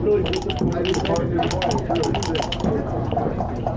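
Backgammon dice shaken in a dice cup and thrown onto the board: a rapid run of sharp clicks that lasts about two seconds as they rattle, tumble and settle.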